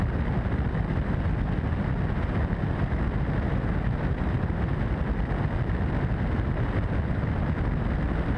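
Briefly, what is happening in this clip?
MD600N helicopter in flight: a steady, deep rumble of rotor and turbine engine, mixed with wind rushing over the microphone.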